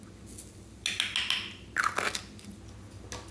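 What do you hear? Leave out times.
Plastic clicks and scrapes from a mouse-shaped lip balm case being handled and pulled open.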